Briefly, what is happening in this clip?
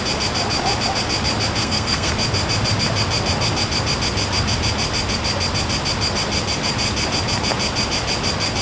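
Crickets chirping: a high-pitched, fast and even pulsing trill that carries on without a break.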